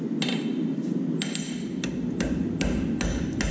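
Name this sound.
hammer on anvil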